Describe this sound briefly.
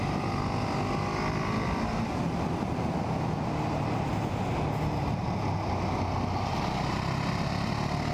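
KTM 690 Duke's single-cylinder engine pulling steadily uphill at a constant road speed, its note rising and dipping only slightly with the throttle.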